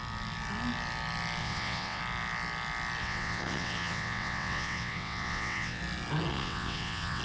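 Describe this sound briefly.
Electric dog-grooming clippers running with a steady hum as they shave a schnauzer puppy's matted coat.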